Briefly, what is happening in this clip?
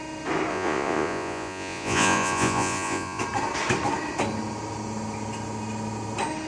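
Automatic wire ring making machine running through its forming cycle.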